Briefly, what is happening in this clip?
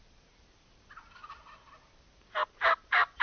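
Wild turkeys calling.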